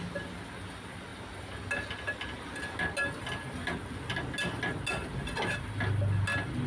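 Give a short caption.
Steel utensils clinking, tapping and scraping against an aluminium pressure cooker as ingredients are tipped in from a steel bowl and stirred with a steel spatula: irregular sharp clinks in clusters, over a low rumble.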